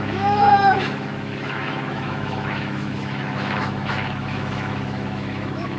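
A steady low mechanical hum from an engine or motor, with a toddler's brief high vocal sound in the first second.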